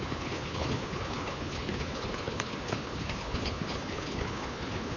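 Steady rain falling, with many small drop ticks over an even rush of noise.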